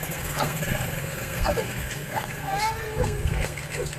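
A steady low hum runs under a few brief voice sounds, the clearest a short gliding call about three seconds in.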